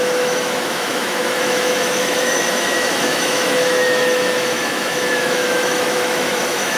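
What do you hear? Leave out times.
Hoover PowerScrub XL Pet carpet cleaner running on its deep-clean setting, its 10-amp suction motor and brushes going steadily as it is pushed over wet carpet. A steady motor hum carries a fainter higher whine that drifts slowly up and down.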